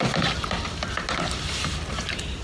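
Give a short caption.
Raw shrimp dropped by hand, a few at a time, into a pot of simmering gumbo: a series of short, sharp plops and splashes, about seven, irregularly spaced.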